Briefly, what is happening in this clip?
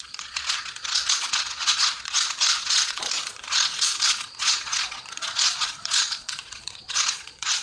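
Plastic 4×4 Rubik's cube being turned by hand: quick runs of clicking and clacking as the layers snap round, in bursts with short pauses between move sequences.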